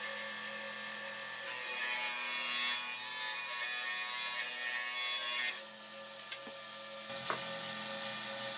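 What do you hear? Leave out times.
Table saw running, its blade ripping thick wooden boards lengthwise, with the cutting noise changing as each board is pushed through.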